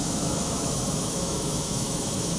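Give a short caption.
Red pyrotechnic flare burning with a steady hiss.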